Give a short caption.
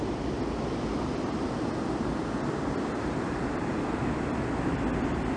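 Surf and wind on an open microphone.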